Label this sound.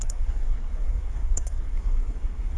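computer mouse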